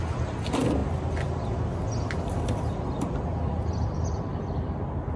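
Stock Subaru BRZ tail light housing being pulled out of the body: a sharp plastic snap about a second in as it pops free, then a few light clicks of the plastic housing, over a steady low hum.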